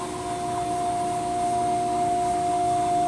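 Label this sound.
CNC motor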